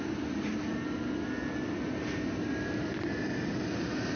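Hamworthy Wessex Modumax Mk3 commercial gas boiler firing at 100% high fire: a steady rushing noise from burner and fan with a low hum, and three short sharp cracks. No pump is circulating water through it, and the boiler is kettling and overheating.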